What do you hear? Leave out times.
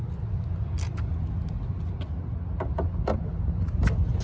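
Irregular sharp clicks and clinks of small metal mounting hardware being handled while a duck spoiler is bolted onto a car's rear deck lid, over a steady low rumble.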